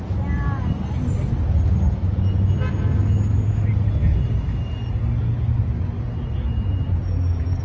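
City street traffic noise: a steady low rumble of passing road vehicles.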